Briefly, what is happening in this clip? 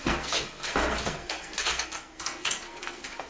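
Irregular knocks and clatter in a small room.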